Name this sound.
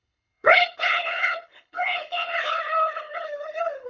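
voice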